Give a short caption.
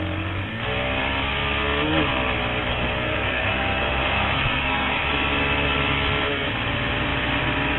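Sport quad's engine accelerating.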